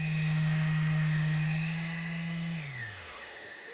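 Electric rectangular-pad finishing sander running on white oak plywood, a steady motor hum with a high whine. About three seconds in it is switched off and winds down, its pitch falling away over about half a second.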